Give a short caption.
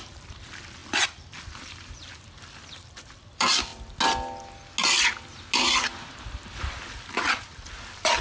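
Metal spatula scraping and knocking against a metal wok while stir-frying noodles.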